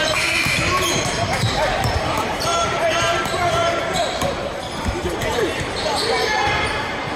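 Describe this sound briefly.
A basketball being dribbled on a hardwood court, repeated thuds that echo in a large gym. Indistinct voices of players, coaches and spectators run under it, with a few brief high-pitched squeaks.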